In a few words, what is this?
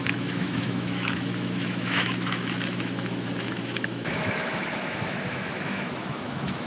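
rustling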